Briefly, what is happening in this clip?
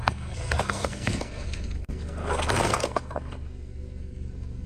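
Car tyre rolling over and crushing objects on pavement: a run of cracks, crunches and splatters.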